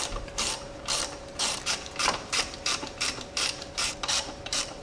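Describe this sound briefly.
Hand socket ratchet tightening the power steering pump bolts.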